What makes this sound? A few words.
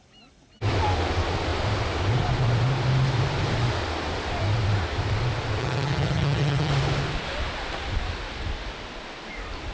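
ocean waves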